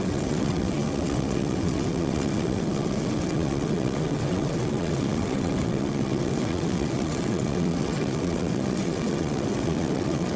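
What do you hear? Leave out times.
Steady in-flight cabin noise of an Airbus A340-600 airliner: a constant low rush of airflow and its four Rolls-Royce Trent 500 engines, heard from inside the cabin.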